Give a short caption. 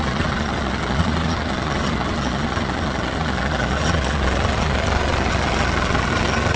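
New Holland TNF90 tractor's diesel engine running as the tractor drives up.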